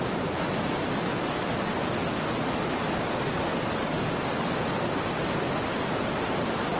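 Steady loud rush of a fast, clear mountain river torrent, an even wash of water noise with no breaks.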